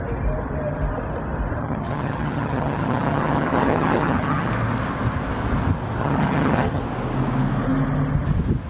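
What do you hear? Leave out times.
City street traffic: vehicle engines running with a steady low hum over road noise.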